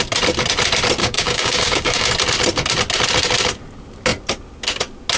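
Remington No. 10 manual typewriter being typed on: a fast, continuous run of key strikes clacking for about four seconds, then a few separate strikes near the end.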